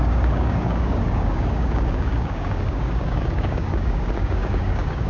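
Steady low rumble with a hiss over it, outdoor noise picked up by a compact camera's built-in microphone. There are no distinct events.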